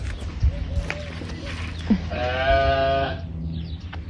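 A goat bleats once, a single call about a second long, a little past two seconds in. A few short knocks come before it.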